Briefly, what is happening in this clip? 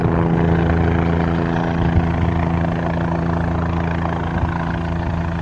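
State police helicopter flying overhead.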